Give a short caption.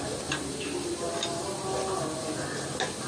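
Irregular sharp metal taps and clinks, some ringing briefly, from a steel rod knocking the old bearing cone out of a motorcycle's steering head.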